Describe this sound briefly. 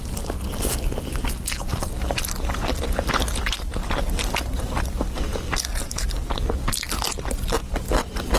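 Close-miked eating: crunchy biting and chewing, with many quick, irregular mouth clicks, over a low steady hum.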